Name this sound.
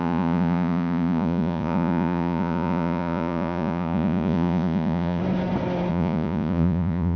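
car engine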